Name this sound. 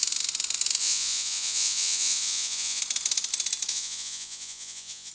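clicking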